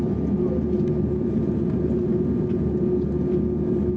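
Steady cabin drone of an Airbus A330-200 moving on the ground, an even rumble with a constant hum running through it.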